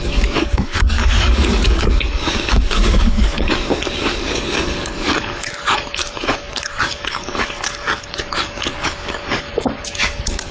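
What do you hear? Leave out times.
Matcha-dusted shaved ice being bitten and chewed: a dense run of crunching and crackling from the mouth, with a faint steady hum underneath.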